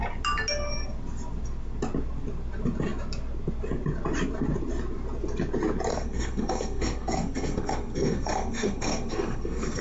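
Scissors scraping and snipping at a cardboard shipping box to cut it open, a quiet, irregular run of small scratches and clicks.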